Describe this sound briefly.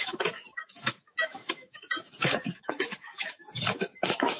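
Paper rustling and crinkling as origami paper is folded and handled, in irregular short bursts that cut in and out.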